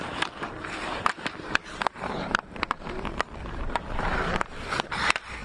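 Ice hockey skate blades scraping and carving on the ice, with irregular sharp clicks of sticks hitting the puck.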